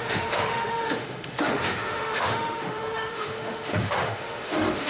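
Sharp metallic clanks of metal parts knocking together, about seven at irregular intervals, over a steady machine hum.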